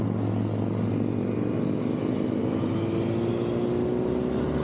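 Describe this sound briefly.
A continuous stream of motorcycles riding past, many engines running at once, with engine notes rising and falling as individual bikes go by and rev.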